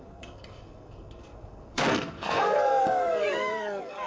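A shotgun fires a single shot at a clay target about halfway through. Voices exclaim and laugh right after it.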